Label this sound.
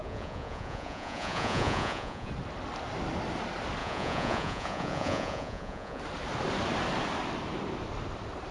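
waves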